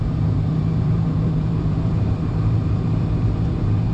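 Steady low drone of a Boeing 747's engines at low taxi power, heard inside the cabin as the jet taxis slowly. Its deeper hum grows stronger about halfway through.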